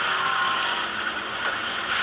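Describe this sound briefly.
Democross car's engine heard from inside the cabin, revving up and down under hard driving, with a couple of sharp knocks.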